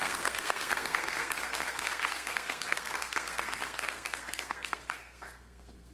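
Audience applauding, dense clapping that dies away about five seconds in, leaving quiet room tone.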